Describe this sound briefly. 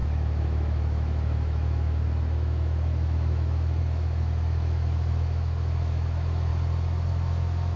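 Inboard engine of a small fishing boat running under way with a loud, steady low drone.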